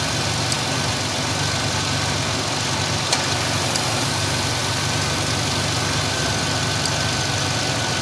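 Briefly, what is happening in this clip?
2002 Ford Ranger engine idling steadily under the hood.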